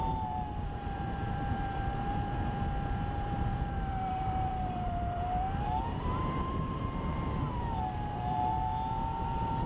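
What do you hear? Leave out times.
Electric motor and propeller of an Apprentice S 15e RC trainer plane in flight.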